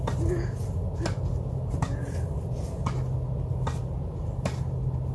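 Tennis ball volleyed back and forth between two rackets: a sharp pock of ball on strings a little under once a second, about seven hits in a steady, unbroken rally.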